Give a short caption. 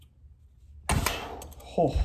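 Knipex Cobra pump pliers working a tightly seated one-inch PVC fitting: faint small clicks of the pliers.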